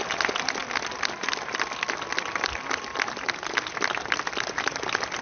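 Crowd applauding: many hands clapping, some of them close by.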